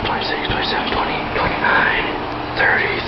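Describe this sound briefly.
A man whispering under his breath, counting quietly.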